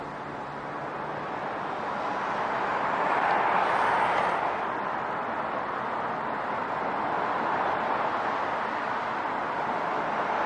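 Street traffic passing: a steady hiss of tyres and engines that swells as vehicles go by, loudest about three and a half seconds in, with smaller swells later on.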